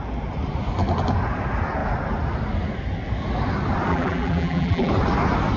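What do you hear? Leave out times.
A short freight train hauled by four GE Evolution-series diesel locomotives passing close by.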